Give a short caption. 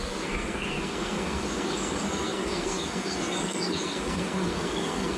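Honeybees buzzing: a steady hum from the mass of bees on the open hive and on the frames being lifted out.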